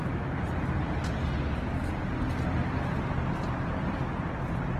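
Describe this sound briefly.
Steady low rumble of outdoor urban background noise, with faint scattered ticks on top.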